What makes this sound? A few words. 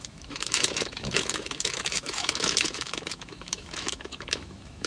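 chip bag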